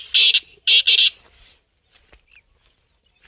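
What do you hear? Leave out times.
Black francolin calling.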